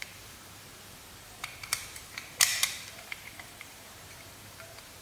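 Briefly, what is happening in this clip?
Small clicks and snaps from a toy MAN TGS truck model as its cab is pried off the chassis.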